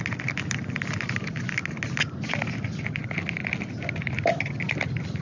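Small screwdriver tightening screws into a plastic toy car body: many quick, irregular clicks and light scrapes of metal on plastic, with a sharper click about four and a half seconds in.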